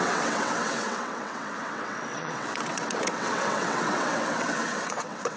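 Steady road traffic noise from a passing vehicle, easing a little and picking up again, with a few sharp clicks of a phone being handled about two and a half seconds in and near the end.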